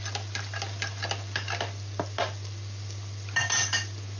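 A spoon clicking and clinking against a plastic measuring jug while liquid stock is stirred, a few light clicks a second. Near the end comes a louder clatter of cutlery. A low steady hum runs underneath.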